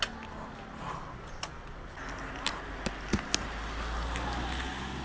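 Street ambience: a steady low traffic rumble with scattered short taps and knocks. Near the end it cuts abruptly to the louder, steadier rush of a scooter ride.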